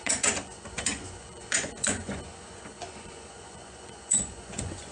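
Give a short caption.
Socket ratchet clicking in short runs as it turns the bolt out of a sway bar end link, with scattered clinks of metal tools.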